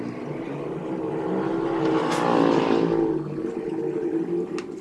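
Engine of a passing motor vehicle, growing louder to a peak about two and a half seconds in and then fading.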